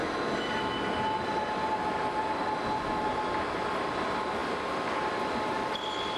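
Plate rolling machine running, its rolls turning and bending a large steel plate: a steady mechanical running noise with a whine. Brief high squeals come about half a second in and again near the end.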